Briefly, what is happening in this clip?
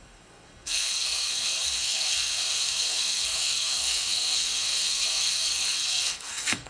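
A LEGO Mindstorms NXT servo motor whines steadily as the robot arm's gripper opens.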